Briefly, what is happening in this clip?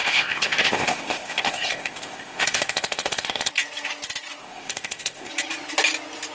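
Hand-tool work at the base of a stripped kitchen counter.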